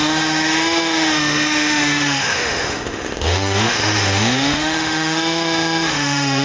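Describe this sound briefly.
Two-stroke chainsaw running at high revs while ripping lengthwise along a spruce log in a freehand milling cut.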